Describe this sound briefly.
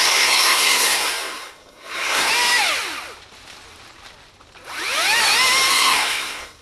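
Makita DUA301 cordless pole saw's brushless motor and chain running in five bursts as it cuts into branches, each burst spinning up to a high whine and winding back down; the pitch wavers under the load of the cut.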